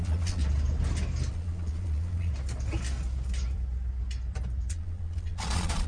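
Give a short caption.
Ford F600 truck's engine running, heard from inside the cab: a steady low rumble with scattered rattles and clicks.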